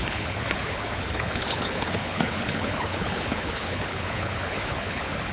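Steady rush of river water pouring over a low weir.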